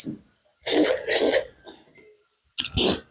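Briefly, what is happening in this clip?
A person coughing and clearing her throat in loud bursts while eating.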